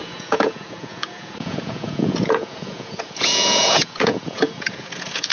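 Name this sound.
cordless drill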